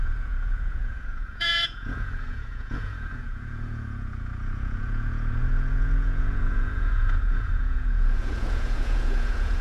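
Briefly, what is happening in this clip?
BMW R1200GS LC boxer-twin engine running on the move, its pitch rising and falling with the throttle, with wind rushing on a helmet-mounted camera.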